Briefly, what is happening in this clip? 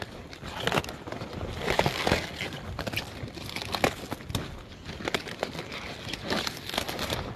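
Crisp crunching and snapping of cauliflower leaves and stems as a head is cut and handled, in irregular bursts of crackles.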